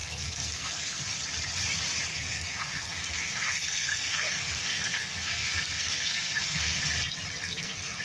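Chicken pieces frying in oil in a pan over a medium-high flame: a steady sizzle with small crackles, easing slightly near the end.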